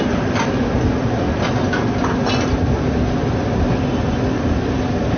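High-flame gas wok burner running with a steady low rush under a stir-fry wok. A metal ladle clanks against the wok a few times in the first three seconds.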